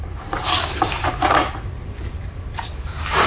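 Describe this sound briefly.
Paperback book being handled.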